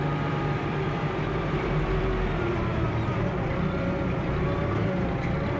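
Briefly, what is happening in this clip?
UTB Universal 650 tractor's four-cylinder diesel engine running steadily under load, pulling a seedbed cultivator (combinator), heard from inside the cab.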